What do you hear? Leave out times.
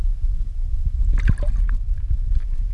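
Loud, muffled low rumble of river water heard through a camera held underwater, with a few faint clicks.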